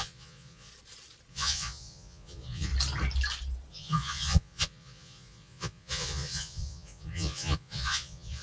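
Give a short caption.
A wet sponge being squeezed and swished by hand in water in a sink basin: irregular splashing, squelching and dripping.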